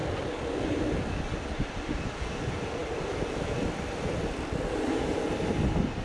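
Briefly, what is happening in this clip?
Mountain bike rolling on asphalt in a pack of riders: a steady rolling rumble with a loose rattle.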